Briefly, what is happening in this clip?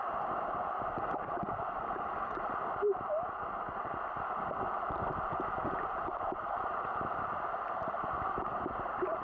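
Steady muffled rush of water heard through a camera's microphone held underwater, with a few small gurgles and pops.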